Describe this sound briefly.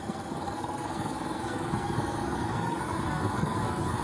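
Two-wheeler's engine running while riding at low speed. Its note rises slowly in pitch and loudness as the bike picks up a little speed, over road and rumble noise.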